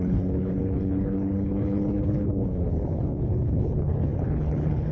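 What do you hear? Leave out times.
Car engine and exhaust running through a compact homemade muffler on a former straight-pipe system while driving, still pretty loud.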